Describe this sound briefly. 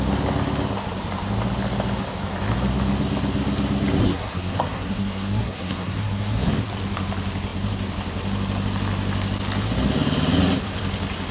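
Toyota LandCruiser's V8 engine running under low-speed load while towing a caravan into position, with the revs rising and falling several times as it is manoeuvred.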